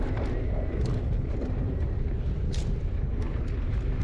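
Mountain bike riding fast down a sandy dirt singletrack: a steady rumble of wind on the microphone and tyres on the trail, with a few sharp clicks and rattles from the bike.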